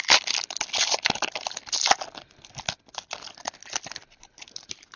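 Foil wrapper of a baseball card pack being torn open and crinkled by hand: dense crackling for the first two seconds or so, then lighter, scattered crinkles.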